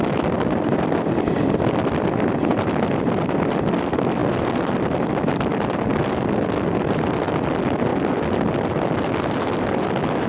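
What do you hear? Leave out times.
Train behind an Irish Rail 071 class diesel locomotive running at speed, heard from an open carriage window: wind rushing over the microphone on top of a steady running rumble.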